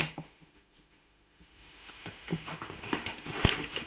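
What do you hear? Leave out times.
Large plastic dog food bag crinkling and rustling as a Lhasa Apso noses around inside it, in bursts.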